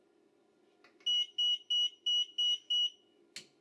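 Intruder alarm sounder beeping: a run of six short, high beeps, about three a second, starting just over a second in, over a faint low hum. A click comes just before the beeps and another shortly after them.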